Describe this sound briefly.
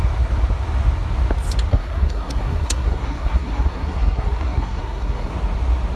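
Car driving along a road, heard from inside: a steady engine and road hum.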